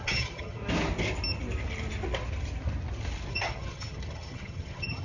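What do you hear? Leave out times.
Barcode scanner giving short high beeps as DVDs are scanned, four in all, amid clacks of plastic DVD cases being handled.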